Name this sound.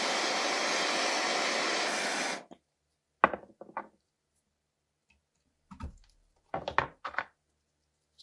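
metal tapping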